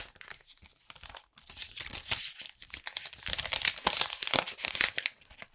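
Frosted plastic protective wrapper being peeled off a phone, crinkling and crackling; sparse crackles at first, growing denser and louder about one and a half seconds in.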